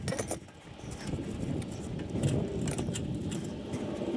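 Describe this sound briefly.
Irregular light metallic clinks and scrapes as a thin metal sheet patch is worked around an exhaust pipe joint with pliers, over the rustle of gloved hands rubbing on the pipe.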